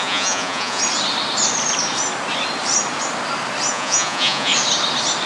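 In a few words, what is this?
bird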